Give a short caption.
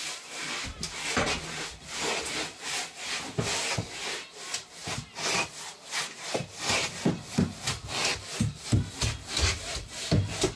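Bus floor being scrubbed by hand with rhythmic back-and-forth strokes, repeated steadily.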